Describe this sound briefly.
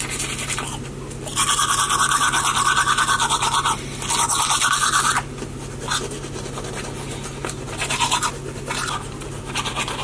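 Teeth being brushed with a toothbrush: a quiet scrubbing.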